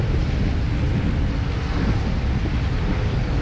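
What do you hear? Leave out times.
Dodge Challenger R/T's 5.7 HEMI V8 running at low speed on a wet road, with wind on the microphone and tyre hiss.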